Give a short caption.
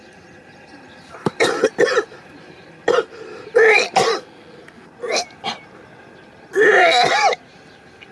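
A person coughing and clearing their throat in a series of short fits.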